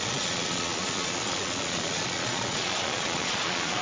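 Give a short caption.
12 kg drum coffee roaster's cooling tray running: the rotating stirring arms sweep freshly roasted beans around the perforated tray while the cooling fan draws air through it, a steady rushing machine noise.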